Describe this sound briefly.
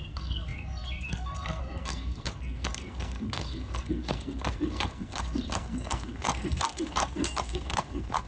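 Horse's hooves clip-clopping on asphalt as it is led at a walk in hand, with steady hoofbeats.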